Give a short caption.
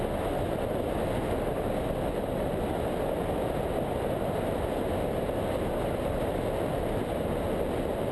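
Steady rush of wind buffeting the microphone of a camera mounted on a hang glider's wing in flight: an even, unbroken noise with no engine.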